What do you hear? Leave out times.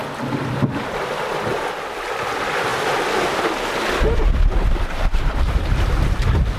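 Water rushing and splashing past the hulls and wake of a sailing catamaran under way at sea.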